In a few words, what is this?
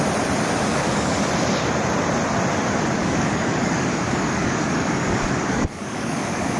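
rapids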